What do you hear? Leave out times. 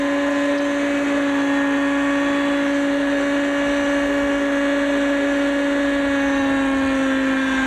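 Radio-controlled scale model helicopter's small engine running at a steady high pitch while it hovers.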